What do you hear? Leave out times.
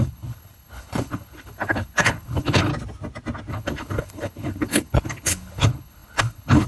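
A quarter-inch nut driver loosening the two nuts that hold the ice maker, giving irregular clicks, scrapes and rubbing.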